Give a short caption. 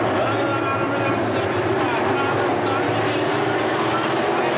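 A field of sport modified dirt-track race cars racing together: a loud, steady engine drone with some engine pitches rising and falling as cars pass and throttle around the oval.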